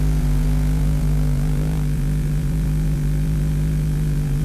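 Steady low electrical hum with a faint buzz, typical of VHS tape playback where no programme sound is on the track.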